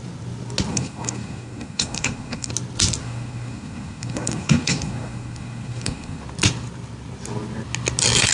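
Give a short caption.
Small plastic juice bottle handled, its thin plastic label being peeled off: scattered light clicks and crackles of plastic under the fingers.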